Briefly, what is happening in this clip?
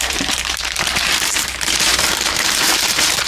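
Thin plastic bag crinkling as hands pull it out of a foam box insert and handle it, a continuous dense crackle.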